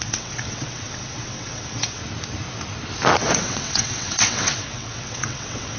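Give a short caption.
Logs burning in a wood stove: scattered sharp crackles and pops.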